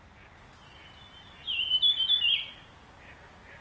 草楠濕地, 埔里鎮桃米里, Nantou County - Bird sounds
Wetlands, Bird sounds
Zoom H2n MS+XY
27 March 2016, 08:11